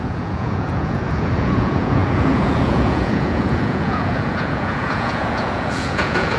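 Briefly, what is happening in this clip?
X2 roller coaster train running along its steel track.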